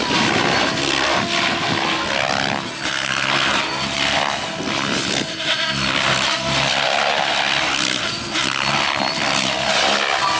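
Radio-controlled helicopter's rotor blades whooshing as it flies aerobatics. The sound swells and fades about once a second as the blade pitch changes through the manoeuvres.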